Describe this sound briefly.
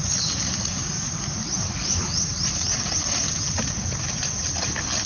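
Dry leaves rustling and crackling in short irregular clicks as a macaque mother and baby shift on the leaf litter, over a steady high-pitched background hiss.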